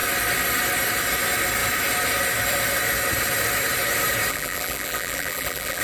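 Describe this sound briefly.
Vintage Preway P4521 camp stove's pressurized fuel burner running with a steady hiss.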